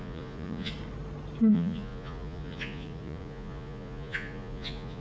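Crispy air-fried pork belly crackling being chewed and broken apart by hand: a scatter of short, sharp crackles. A brief hummed vocal sound about one and a half seconds in is the loudest sound, over a faint steady hum.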